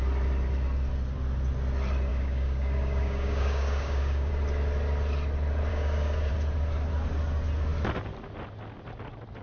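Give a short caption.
Bus engine running while driving, heard inside the cabin as a loud steady low drone.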